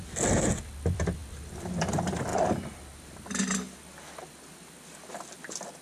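Irregular knocks and handling rustles as the oil drain plug is spun out by hand and pulled, then, from about four seconds in, a faint steady sound of warm engine oil draining into the drain pan.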